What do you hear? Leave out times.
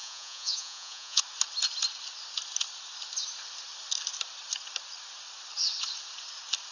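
European starlings pecking at seed on a window feeder tray: many quick, irregular taps and clicks, with short high chirps now and then.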